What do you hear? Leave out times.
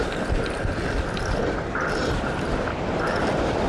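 Spinning reel being cranked against a hooked chum salmon, with small clicks of the reel and rod handling, over wind buffeting the microphone and surf.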